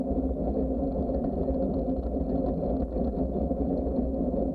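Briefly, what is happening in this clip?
Steady low rumble of a bicycle riding along a trail, the ride's rolling and wind noise, even and unbroken.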